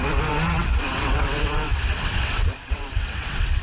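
Motocross bike engine racing at speed on an onboard camera, its pitch climbing hard twice in the first two seconds, dipping briefly near three seconds as the throttle is closed, then pulling again. Wind buffets the microphone throughout.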